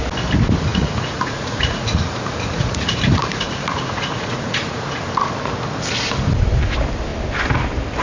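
A small rubber ball being slapped by hand against a brick wall and bouncing on asphalt in a game of Chinese handball: a series of sharp, irregular knocks, with sneakers scuffing and squeaking on the pavement between them.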